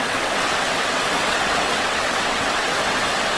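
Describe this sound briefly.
Steady rush of whitewater pouring through a river rapid.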